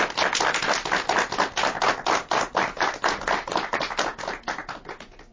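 A small group of people clapping in applause, the claps thinning out and dying away about five seconds in.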